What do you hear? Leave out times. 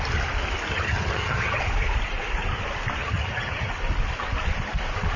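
Running water flowing steadily.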